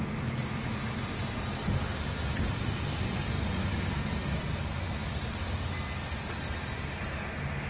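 Steady low hum of a motor vehicle, with a couple of faint knocks about one and a half seconds in.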